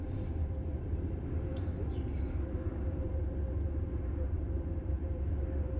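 Pickup truck cruising at highway speed, heard from inside the cab: a steady low rumble of road and engine with a constant hum. A brief hiss comes about two seconds in.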